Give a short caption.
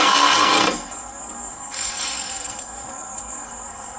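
Steady high-pitched chirring of crickets at night, with scattered small clicks and knocks.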